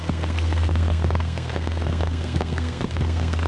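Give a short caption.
Steady rain falling, with a dense stream of sharp individual drop hits over a constant hiss and a steady low rumble underneath.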